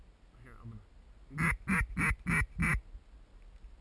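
Mallard-style duck call blown in a quick series of five loud quacks, each dropping in pitch, about three to the second. A fainter call comes just before it.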